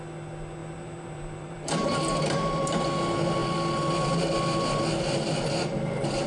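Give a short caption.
Machinery in a particle-therapy treatment room.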